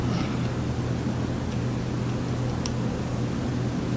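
A few faint light clicks of a small plastic glitter jar and nail-art pen being handled, one right at the start and one about three seconds in, over a low steady hum.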